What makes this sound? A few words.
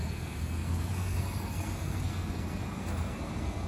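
bus engine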